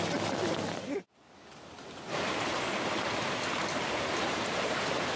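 Steady hiss of rain falling in a bamboo forest. It fades in after a brief drop-out about half a second in, then holds even.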